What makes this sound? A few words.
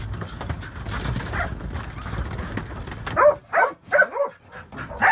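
dog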